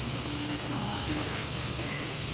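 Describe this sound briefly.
Cicadas buzzing in a steady, high-pitched chorus that does not let up, with faint distant voices beneath.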